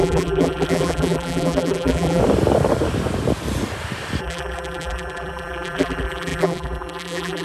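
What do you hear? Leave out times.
Road traffic: vehicles passing with a steady low rumble and gusty surges, changing abruptly a few times.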